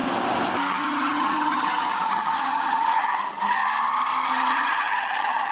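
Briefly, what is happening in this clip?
BMW E36 Compact's 2.0-litre M50B20 VANOS straight-six revving up and down while the rear tyres squeal almost continuously in a drift, with brief breaks in the squeal. The owner says the engine was somewhat down on power from a shorted camshaft sensor.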